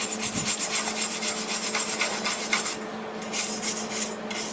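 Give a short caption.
Flux-core wire-feed welder arc crackling as steel caster mounts are welded to the cart frame.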